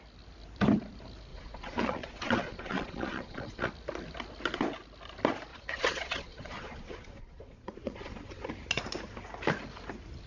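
Hands working a rotted particleboard speaker cabinet and its plastic baffle: irregular knocks, scrapes and clatter, with several sharper knocks among them.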